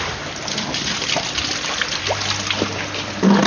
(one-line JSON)
{"title": "R. Emídio Navarro, Luso, Portugal - A family collects natural water from a spring in Luso", "date": "2022-04-14 22:20:00", "description": "A family collects natural water from a spring of superficial origin that runs through the Fountain of St. John in Luso, Portugal.\nThey fill several plastic bottles with Luso's water to consume at home.", "latitude": "40.38", "longitude": "-8.38", "altitude": "208", "timezone": "Europe/Lisbon"}